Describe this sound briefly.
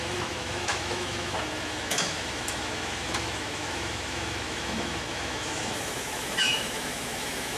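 A steady mechanical hum with a few short metal clinks and clanks as a Land Cruiser straight-six engine is hoisted on chains up out of its engine bay.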